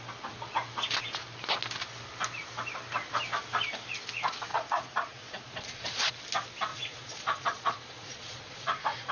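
Mother hen with chicks clucking in short, rapid runs, a guarding hen's low warning clucks, with a few higher peeps mixed in.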